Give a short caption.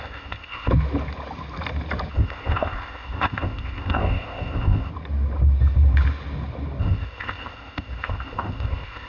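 Double-bladed kayak paddle stroking through pool water, the blades splashing on alternate sides, with water lapping close at the bow of a plastic whitewater kayak and irregular low thumps.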